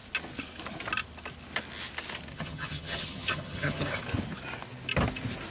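Knocks, clicks and rattles of a loose Ford Bronco steering column being worked past the brake pedal under the dash, with two heavier clunks, one just after the start and one near the end.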